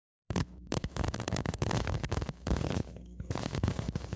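Rapid, irregular loud crackling clicks and pops on the microphone, cutting out to dead silence for about half a second near the start, then thinning to a steady hiss near the end.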